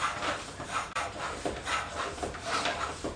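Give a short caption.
Floor pump with a pressure gauge inflating a bicycle tyre's inner tube.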